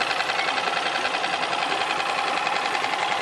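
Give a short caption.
Mercury F5 5 hp single-cylinder four-stroke outboard engine running steadily with its cowling off, the powerhead exposed.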